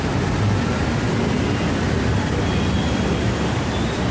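Steady rushing noise of heavy rain and floodwater streaming over a flooded road, with a low rumble underneath.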